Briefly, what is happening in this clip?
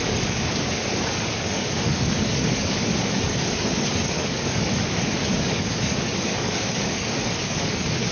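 Heavy rain falling steadily in a thunderstorm.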